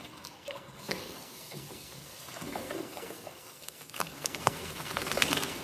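A border collie's soaked coat being scrubbed and worked by hand in a grooming tub: wet rubbing and sloshing, with a louder burst of splashing near the end.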